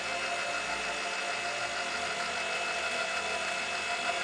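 Milling machine spindle running steadily as a twist drill bores into a metal block lubricated with cutting oil, a continuous even whir with a few fixed tones.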